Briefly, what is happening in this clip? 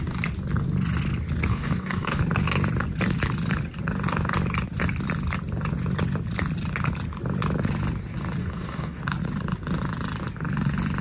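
Exotic shorthair cat purring steadily while it is scratched on the head. Quick soft clicks and rustles run over the purr, from the cat licking the air and the fingers working through its fur.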